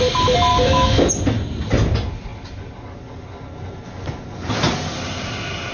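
Train's sliding doors closing: a hiss of air with a short repeating two-tone chime, then a few knocks as the doors shut, followed by steady idle noise from the stationary train.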